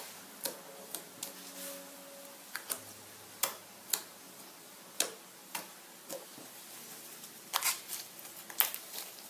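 Slime being poked and squeezed by hand, giving irregular sharp clicks and pops as trapped air is pressed out, more than a dozen of them with no steady rhythm.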